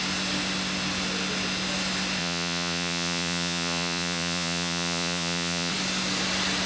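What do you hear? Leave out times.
Sungreat optical colour sorter running while it sorts plastic flakes: a steady machine hum over an even hiss.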